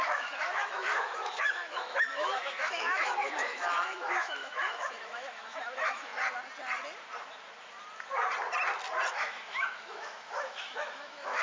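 A dog barking over and over in short, high yips.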